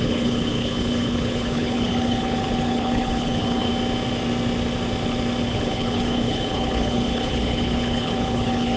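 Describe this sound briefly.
Steady electrical hum and hiss with a few fixed tones.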